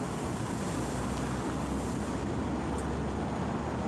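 Steady city street ambience: road traffic heard as an even low rumble and hiss, with no distinct events.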